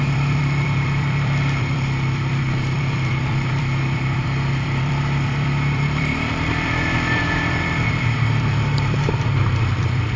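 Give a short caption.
Quad bike engine running steadily under way on a dirt track.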